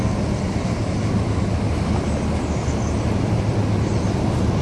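Steady low rumble of outdoor background noise, unchanging throughout, with a few faint high chirps about halfway through.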